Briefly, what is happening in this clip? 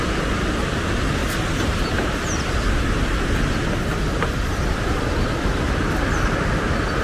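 Steady outdoor background rumble and hiss, with a few faint, brief high bird chirps now and then.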